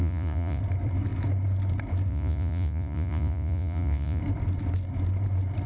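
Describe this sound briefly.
Loud, steady low rumble picked up by a seat-post-mounted GoPro Hero 2 on a moving bicycle: wind and road vibration buffeting the camera in its housing, unbroken throughout.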